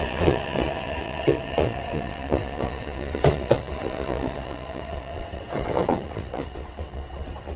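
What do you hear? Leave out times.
JR West 287 series limited express electric train pulling out and accelerating: its motor whine rises steadily in pitch while the wheels clack rhythmically over the rail joints.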